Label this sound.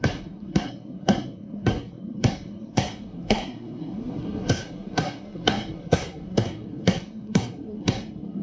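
hammer and anvil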